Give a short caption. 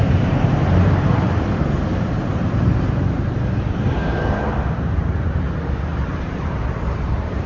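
Road traffic: cars passing one after another on a city junction over a steady low engine rumble.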